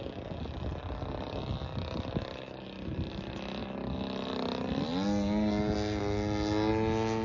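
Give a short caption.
Radio-controlled aerobatic biplane's motor and propeller buzzing overhead, the pitch wandering with the throttle.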